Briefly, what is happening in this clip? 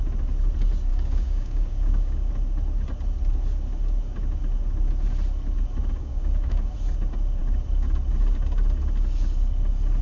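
Jeep driving off-road.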